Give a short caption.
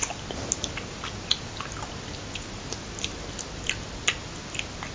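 Wet mouth sounds.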